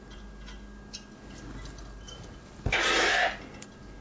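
Handling of a CPU cooler heatsink: a short rushing sound about three seconds in, then a single sharp knock near the end as the heatsink is stood on the desk.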